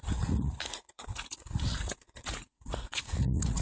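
Wind buffeting a handheld phone's microphone while walking, heard as uneven low rumbles that come and go every half second or so, with brief cut-outs.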